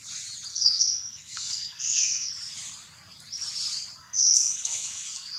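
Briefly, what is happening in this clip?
Birds chirping.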